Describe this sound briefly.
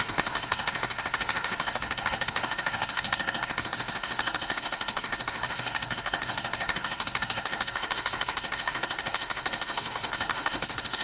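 Small brass model steam engine running on compressed air.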